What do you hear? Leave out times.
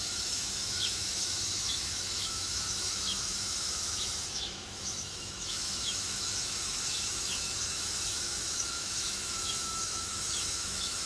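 Outdoor ambience.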